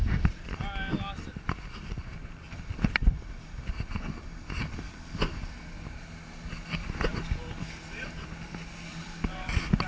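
Open boat running at speed: a steady low rumble of wind on the microphone, rushing water and the outboard motors, broken by several sharp knocks as the hull hits the chop or the camera is bumped.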